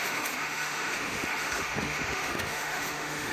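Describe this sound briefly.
A noisy bicycle rolling along a path: a steady mix of tyre noise and rattling from the bike, with a low rumble and a few light clicks.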